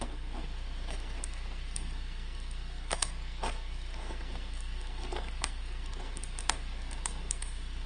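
Hands working at a cardboard collector's box's packaging with a small blade, trying to open it without damage: faint scattered scratches and small clicks, with a few sharper ticks, over a steady low hum.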